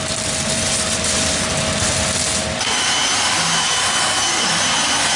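Plastic bag crinkling as a door visor is unwrapped, over a steady hum. About two and a half seconds in, the sound switches abruptly to a handheld heat gun blowing steadily, an even hiss with a thin high whine.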